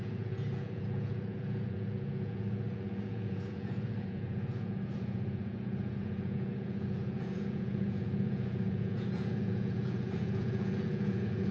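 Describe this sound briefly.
Diesel locomotive engine running steadily under load as it pulls a train of new steel slabs up out of the mill, growing gradually louder as it approaches, with a few faint clicks over it.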